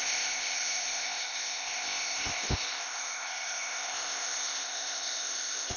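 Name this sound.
drill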